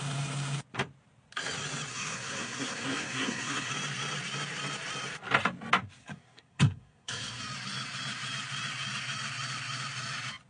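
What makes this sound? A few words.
toy motor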